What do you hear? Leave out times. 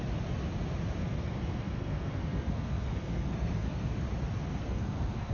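Steady roar of Niagara Falls: a loud, deep, even rush of plunging water that never lets up.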